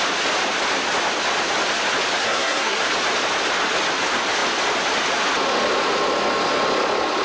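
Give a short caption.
Sawmill log-handling machinery running, with a loud, steady hissing wash of noise as logs ride a chain conveyor.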